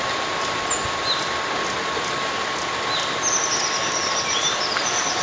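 Woodland ambience: a steady high insect drone with scattered faint bird chirps, a run of thin high notes about midway, and a clearer down-slurred bird whistle near the end.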